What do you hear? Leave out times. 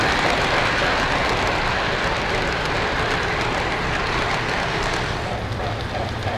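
Lionel O gauge model train rolling on FasTrack, its running noise fading as it passes.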